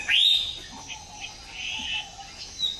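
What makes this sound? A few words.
bird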